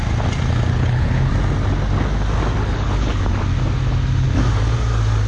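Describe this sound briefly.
BMW R1200GS boxer-twin motorcycle engine running under way on a dirt trail, with steady wind and tyre noise.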